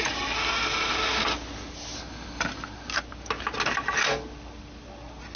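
Technics RS-TR170 cassette deck mechanism: a whirr for about a second and a half, then a series of mechanical clicks, the loudest about four seconds in. This fits play being pressed on the second deck, whose head-raising solenoid does not engage.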